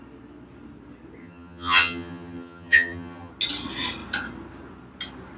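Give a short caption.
A metal ladle knocks and clinks against a stainless steel stockpot as tea bags are fished out of the brewed tea. The clinks come one at a time, scattered irregularly.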